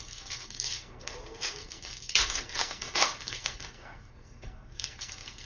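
Trading-card pack wrappers crinkling and tearing as they are ripped open by hand, in a series of irregular crackles, the loudest a little past halfway.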